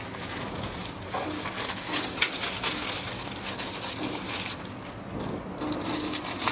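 Thin clear plastic bag crinkling and rustling irregularly as hands handle it and work it open.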